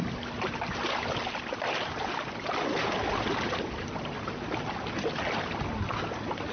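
Person wading into shallow river water, feet and legs splashing and sloshing in irregular bursts.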